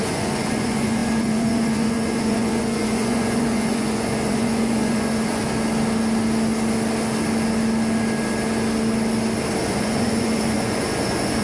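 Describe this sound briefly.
Oilseed press plant machinery running steadily.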